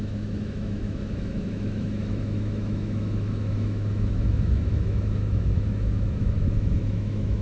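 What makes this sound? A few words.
outboard motor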